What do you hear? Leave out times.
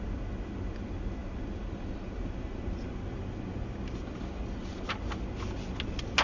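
Steady low rumble of a vehicle's engine and tyres heard from inside the cab while driving along a road.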